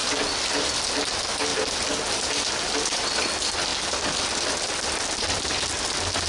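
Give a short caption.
Steady rain falling on wet concrete, an even hiss dotted with many individual drop ticks.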